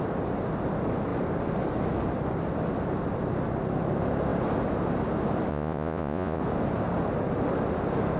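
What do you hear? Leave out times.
Motorcycle riding along a gravel dirt track.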